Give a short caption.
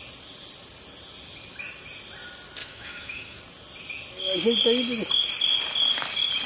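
Rainforest insect chorus, a steady high-pitched shrill.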